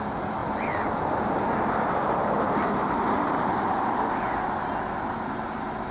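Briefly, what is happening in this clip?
A Neoplan touring coach's diesel engine running as the coach pulls slowly in close and draws to a halt.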